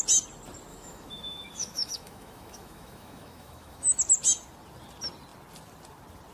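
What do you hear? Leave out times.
High, thin songbird calls.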